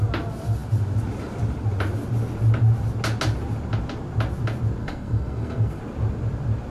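Chalk writing on a blackboard: irregular sharp taps and short scratches as the letters are formed, over a low steady hum.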